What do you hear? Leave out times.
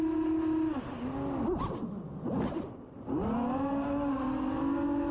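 Eachine Wizard FPV racing quadcopter's motors and propellers whining at a steady high pitch.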